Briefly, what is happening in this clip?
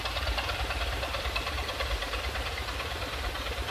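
Sulzer-engined British Rail diesel locomotive running.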